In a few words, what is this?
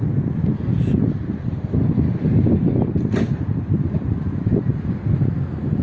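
dog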